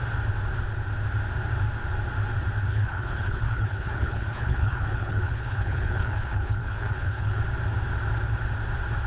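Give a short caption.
Car driving steadily at road speed: constant tyre, road and wind noise, with a strong low fluttering rumble of wind on a microphone mounted on the outside of the car.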